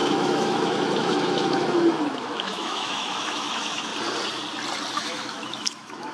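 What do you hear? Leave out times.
Tugboat's engine running steadily under load while towing a grounded schooner free, with a steady rush of churning water.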